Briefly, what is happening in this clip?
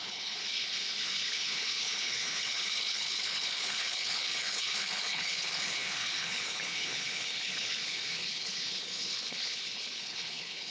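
Hobbytrain N scale BR 182 Taurus model locomotive running on its track: a steady small electric-motor buzz with wheel noise.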